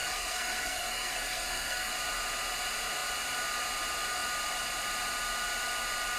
Sound effects > Objects / House appliances
MACHAppl-Distant Hair Dryer, Turn On, Run, Off Nicholas Judy TDC
A hair dryer turning on, running and turning off in distance.
distance, home, house, run